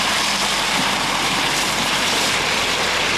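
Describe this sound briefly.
Mini Cooper S Countryman's turbocharged four-cylinder engine and tyres as the car drives over a muddy grass track.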